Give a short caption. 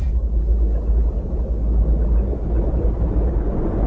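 Submarine diving.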